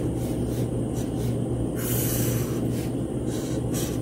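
Sharpie permanent marker drawing lines on paper: soft scratchy strokes, one per line, the longest about two seconds in. A low steady hum runs underneath.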